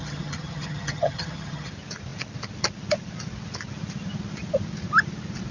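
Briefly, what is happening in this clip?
Grey francolin giving short, faint, high call notes that sweep upward, singly and in quick runs of three or four, over a low steady background hum.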